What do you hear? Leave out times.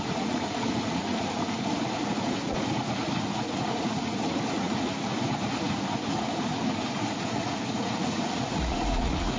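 Steady rush of a heavy jet of water pouring from a pump's discharge hose and splashing into a concrete channel.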